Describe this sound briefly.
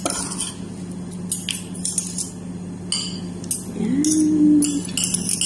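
Metal spoon and fork clinking and scraping on a plate while serving diced vegetable salad, in scattered taps.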